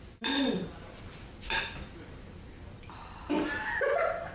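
Brief non-word voice sounds, a short murmur falling in pitch and then cough- or hum-like sounds near the end, with a single sharp knock in between.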